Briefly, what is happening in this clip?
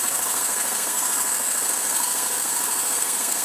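Two-stage electric air compressor running steadily, pumping up its tank.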